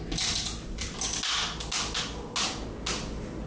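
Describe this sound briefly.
Light, irregular clicks and clinks of gold chain necklaces and their clasps tapping against a clear plastic hook strip on a cabinet door as they are hung one by one.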